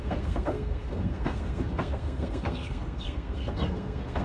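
Pakistan Railways passenger train with a CRRC Tangshan coach rolling along the loop line: a steady rumble of wheels on track, with clicks of wheels over rail joints and points and a few short high squeals near the middle.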